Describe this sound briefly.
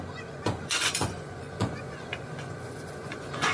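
Workshop sounds.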